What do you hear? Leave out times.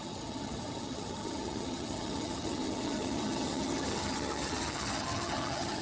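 Truck diesel engines working up a steep grade, the engine noise swelling as a truck draws near.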